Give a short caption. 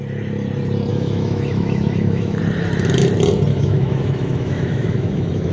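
Truck engine idling steadily.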